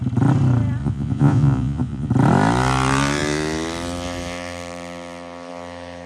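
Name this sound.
motorcycle engine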